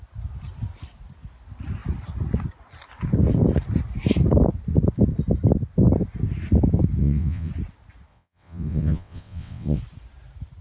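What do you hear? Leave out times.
Handling sounds of a folding stainless-steel mesh fire pit being put together: the mesh rustling as it is stretched, with knocks and clicks from the spring clips and metal leg tubes, coming in irregular bursts with short pauses.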